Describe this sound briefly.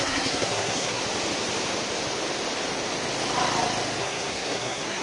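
Steady rushing of the flooded Kosi River pouring through the barrage.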